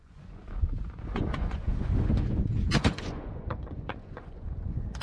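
Shotgun blasts from a duck blind: several shots in quick succession about three seconds in, and one more near the end. Wind rumbles on the microphone throughout.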